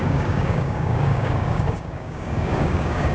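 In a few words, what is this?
road traffic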